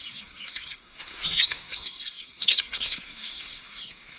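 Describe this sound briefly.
Brown-eared bulbuls and Japanese white-eyes calling over thinner, scattered chirping, with wing flaps.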